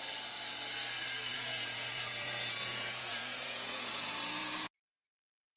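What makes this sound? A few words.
miter saw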